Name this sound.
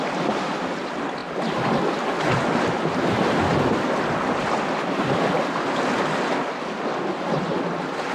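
water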